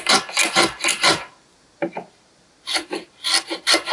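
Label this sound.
chisel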